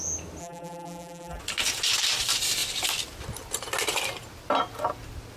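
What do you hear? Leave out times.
Handling of framing lumber and tools on sawhorses.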